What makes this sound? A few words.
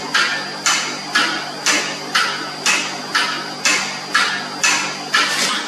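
clock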